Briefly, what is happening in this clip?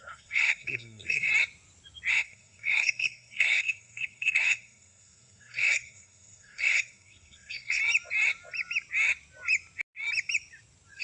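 Whistling-duck calls: short, sharp whistles in quick runs of two or three, over and over.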